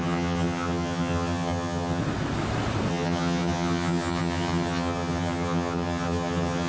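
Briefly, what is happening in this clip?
Steady low drone of a tugboat's diesel engine under the rush of sea water and wind. The level stays even throughout.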